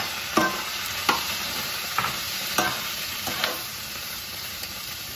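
Chopped tomatoes and onions sizzling in ghee in a nonstick kadai, with a metal spoon repeatedly scraping and tapping against the pan as they are stirred.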